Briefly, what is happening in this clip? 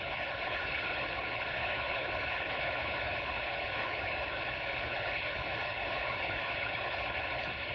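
CFR 060-DA (LDE2100) Sulzer diesel-electric locomotive working hard under load as it hauls a tanker freight train up a steep grade: a steady engine drone with a whine above it, growing gradually louder as the train approaches.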